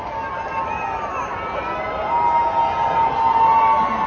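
Stadium crowd noise: many voices talking and shouting at once, growing louder in the second half, with one long held call rising above the rest.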